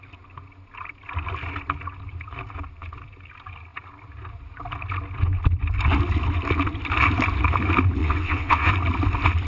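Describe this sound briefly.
Seawater lapping and splashing against a surfboard.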